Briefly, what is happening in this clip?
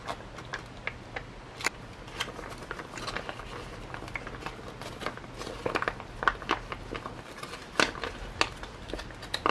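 Foil retort pouch crinkling and crackling in irregular sharp ticks as it is torn wider and squeezed to empty its contents onto a metal tray.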